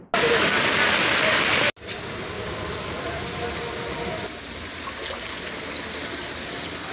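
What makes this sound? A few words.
rain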